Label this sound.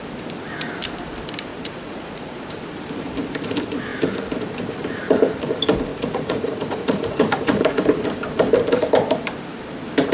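door hardware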